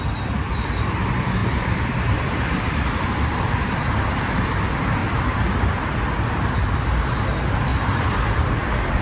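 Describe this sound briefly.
Road traffic: cars passing on the adjacent road, a steady rumble with tyre noise.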